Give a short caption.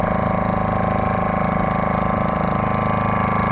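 Boat's outboard motor running steadily under way, a constant even drone that does not change in pitch or level.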